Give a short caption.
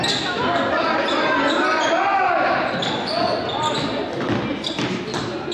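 Basketball game in a large, echoing gym: the ball bouncing on a hardwood court among the shouts and chatter of players and spectators.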